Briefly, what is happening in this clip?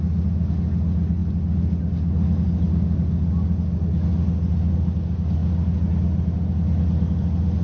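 Boat engine running steadily under way: a loud, even low drone that holds without change.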